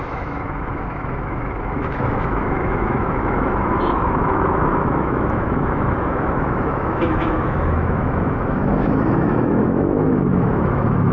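A Honda ADV 150 scooter's single-cylinder engine running as it is ridden slowly in heavy traffic, under a steady rushing noise of the ride and the surrounding vehicles that gets slowly louder.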